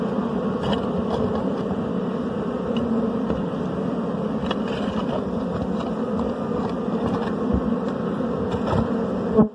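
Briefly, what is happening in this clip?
Swarm of bees buzzing steadily close to the microphone around their wild nest as its honey is taken by hand.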